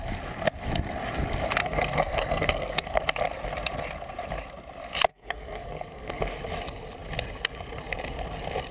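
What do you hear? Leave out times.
Mountain bike riding fast over a dirt singletrack, heard from a handlebar-mounted camera.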